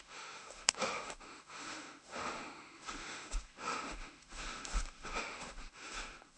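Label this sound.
footsteps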